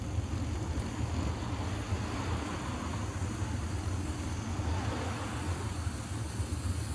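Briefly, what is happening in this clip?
Steady wind and road noise on the microphone of a camera mounted on a moving road bike, mostly a low rumble.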